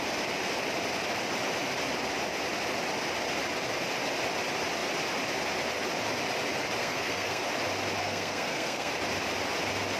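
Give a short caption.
Shallow river rushing steadily over rocks and small rapids.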